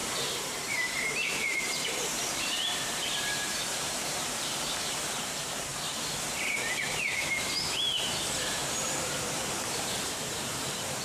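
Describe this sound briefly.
Open-air ambience of steady background noise.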